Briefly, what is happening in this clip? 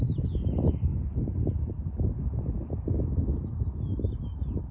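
Small birds chirping and twittering in the park trees.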